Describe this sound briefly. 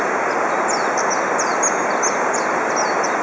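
Steady outdoor hiss with small birds chirping throughout in short, high, falling notes.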